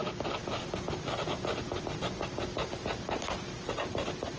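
Marker pen writing on a sticky note, a faint run of many short strokes.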